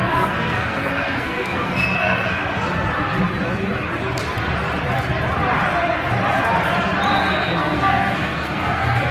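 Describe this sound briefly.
Many people talking at once in a large hall, a steady murmur of overlapping voices with dull low thumps underneath.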